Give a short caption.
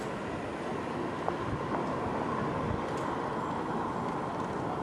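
Steady city street ambience: an even background hubbub of a busy street, with a few faint ticks and no single sound standing out.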